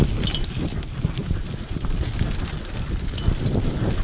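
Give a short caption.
Mountain bike descending a rocky dirt trail at speed: a continuous rumble of tyres over stones and loose dirt, with frequent clicks and rattles from the bike jolting over the rough ground, and wind buffeting the microphone.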